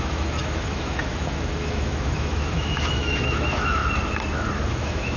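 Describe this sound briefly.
Outdoor ambience dominated by a steady, high-pitched insect drone.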